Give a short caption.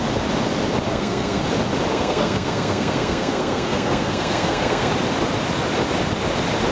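Honda CBR600F3's inline-four engine running at low speed.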